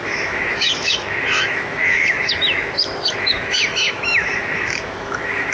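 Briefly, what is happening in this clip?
Small birds chirping in clusters of short, sharp, high calls, over a faint steady hum.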